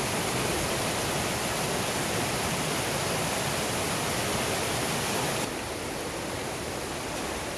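Rushing whitewater of a monsoon-swollen mountain river, a steady loud rush of water over rocks. About six seconds in it drops abruptly to a softer, duller rush.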